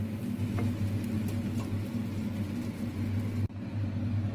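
Oil sizzling in a non-stick frying pan over a steady low hum, with a few light spatula clicks in the first two seconds. The sound breaks off sharply for an instant about three and a half seconds in, then the sizzle and hum carry on.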